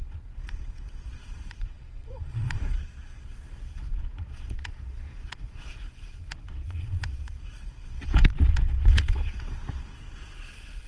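Wind buffeting the microphone of a pole-mounted action camera as a skier skis down through snow, a gusting low rumble with the hiss of skis in the snow and scattered sharp clicks. It is loudest about eight and a half seconds in.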